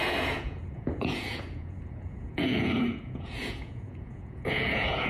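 A man's forceful breathing during push-ups: short, sharp huffing breaths about every second or two, the loudest one at the start.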